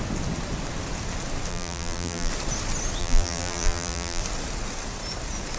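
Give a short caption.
Outdoor ambience: birds chirping and trilling over a steady rushing hiss.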